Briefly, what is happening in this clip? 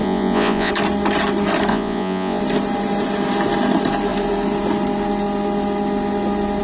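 Small HP laser printer printing a single page.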